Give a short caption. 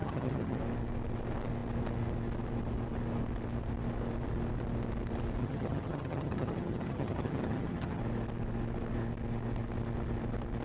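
Scooter engine running at a steady cruising speed, its pitch holding constant, with wind rushing over the microphone.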